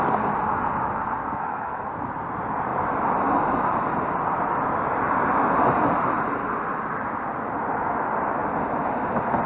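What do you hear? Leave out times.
Road traffic: several cars driving past one after another, the tyre and engine noise swelling as each one passes and fading away.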